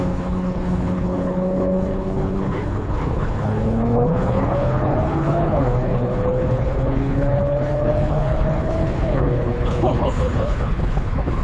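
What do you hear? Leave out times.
Infiniti Q50's full-bolt-on, E85-tuned twin-turbo 3.0-litre V6 (VR30DDTT) accelerating hard in a roll race from 40 mph, heard from inside the cabin. The engine's pitch climbs steadily.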